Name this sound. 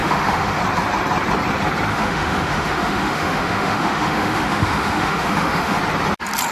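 motor hum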